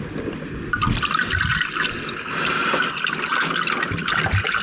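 Engine coolant pouring from a plastic jug into the cooling system's filler neck, an uneven trickle and splash starting about a second in. The cooling system is being topped up after a water pump and thermostat replacement.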